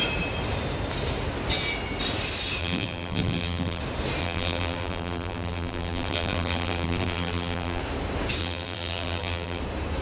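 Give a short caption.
Freight train of autorack cars rolling past.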